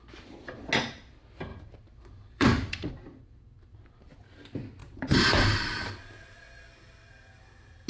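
Shoe sole press being loaded with a resoled boot: a few sharp metal knocks and clunks as the sole is set against the press pad. Then, about halfway through, one loud clank that rings on and fades over about two seconds, and a last knock near the end.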